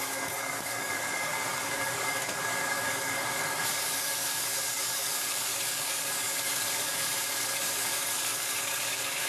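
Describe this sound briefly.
Lego short-stroke four-cylinder two-stroke engine running steadily at high speed, fed through a hand-held hose: a constant hiss of the driving gas with a whirring, rattling hum from the plastic cylinders and crank that sets in abruptly and holds even.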